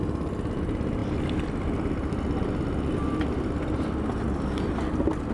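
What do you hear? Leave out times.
Small boat's engine running steadily, a constant low rumble.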